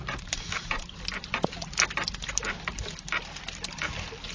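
Water lapping and splashing against a small wooden boat's hull, with many irregular light clicks and taps as a fishing longline is hauled in by hand over the side.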